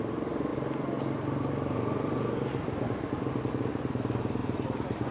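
Town traffic: a vehicle engine running steadily nearby, a low rough hum that rises and falls slightly.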